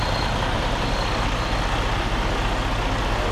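Semi truck's diesel engine running under a steady rushing noise as the tractor-trailer backs slowly, heard from a microphone mounted outside the cab.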